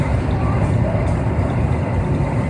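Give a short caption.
Many motorcycle engines running together in a queue at a railway crossing, a steady low rumble of traffic, with faint voices.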